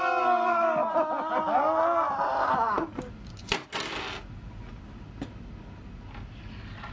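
A long, loud yell, its pitch sliding slowly down, cuts off about two and a half seconds in. About a second later, a handful of coins clatters onto a wooden table.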